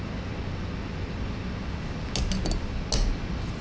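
A few small, sharp clicks, like taps or key presses, about two and a half seconds in, then one louder click, over faint room tone.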